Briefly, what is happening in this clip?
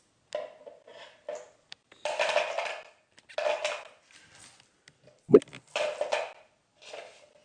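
A string of plastic beads rattling and clattering on a wooden floor in short, irregular bursts as a cat bats, drags and mouths it.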